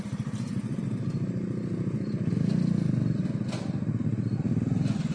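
Motorcycle engines running as bikes ride across a suspension footbridge: one passes close by, and another comes up the bridge, growing louder about halfway through. A few sharp clicks are heard over the engine.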